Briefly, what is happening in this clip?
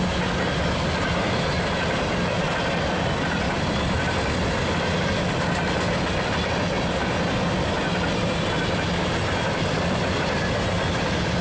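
Empty coal hopper cars of a unit freight train rolling past close by: a loud, steady noise of steel wheels running on the rails.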